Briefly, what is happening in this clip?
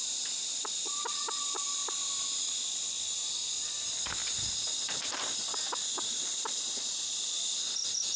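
Night chorus of crickets and other insects, a steady high-pitched drone.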